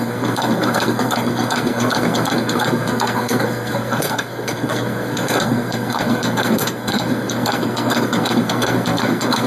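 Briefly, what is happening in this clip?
1921 Singer Model 66 sewing machine turned by hand at its handwheel, its needle and feed mechanism clicking steadily as it stitches through six layers of denim.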